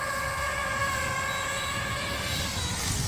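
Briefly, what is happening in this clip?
DJI FPV drone's propellers whining steadily as it hovers just above the grass.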